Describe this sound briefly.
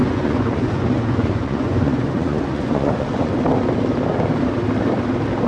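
Helicopter running steadily at close range, its rotor and turbine giving a loud, even drone with a constant low hum.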